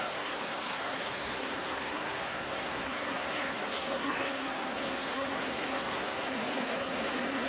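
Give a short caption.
A shallow rocky stream running steadily: an even wash of water noise that does not change.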